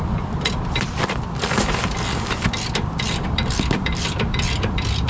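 A hand wrench or ratchet working on the caliper bracket bolts of a pickup's front brake: irregular metallic clicks and scraping, with one sharper click about half a second in.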